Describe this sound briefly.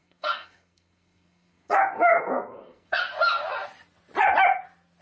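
A small dog barking repeatedly in short, sharp barks, in clusters with short silent pauses between them, facing a talking hamster plush toy that repeats the barks back.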